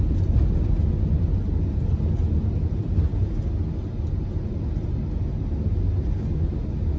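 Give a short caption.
Steady low rumble of a vehicle driving on a snow-packed road, heard from inside the cab: engine and road noise, with a few faint clicks.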